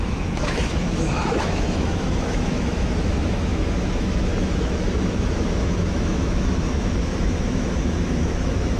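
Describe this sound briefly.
Steady rushing of river water below a lock and dam, with wind rumbling on the microphone.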